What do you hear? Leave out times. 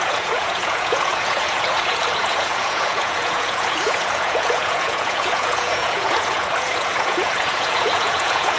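Babbling brook: shallow water running over rocks, a steady, even rush with no breaks.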